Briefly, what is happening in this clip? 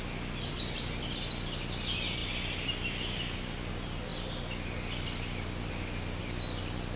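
A songbird singing faintly.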